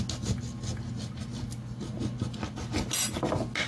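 Light clicks and scrapes of kitchen utensils against a glass bowl and the counter, with a few sharper knocks about three seconds in, over a low steady hum.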